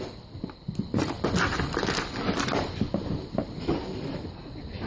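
Cardboard and plastic toy packaging being handled and pulled apart: irregular rustling and crinkling with small clicks, busiest in the middle.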